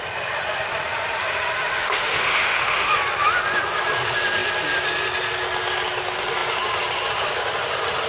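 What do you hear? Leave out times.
Several radio-controlled scale crawler trucks driving over a dirt trail: the whine of their small electric motors and geared drivetrains, wavering in pitch with the throttle.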